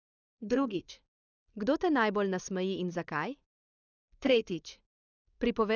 Speech > Solo speech
1. VESELJE - Osebna izkušnja
women, speech, questions, emotions, cards, happiness. The sounds were created using the WooTechy VoxDo app, where we converted the text with questions into an audio recording.